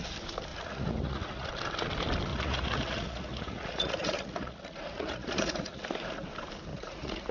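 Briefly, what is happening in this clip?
Mountain bike rolling along a dirt singletrack: steady tyre and riding noise, with scattered knocks and rattles as it goes over bumps.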